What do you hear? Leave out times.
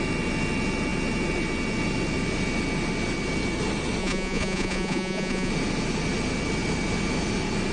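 Steady drone of an airliner in flight, heard from inside the passenger cabin: engine noise and airflow as a constant rush, with a few faint steady whining tones above it.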